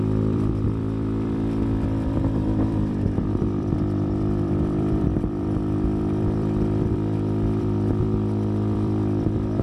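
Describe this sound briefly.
Motorcycle engine pulling away.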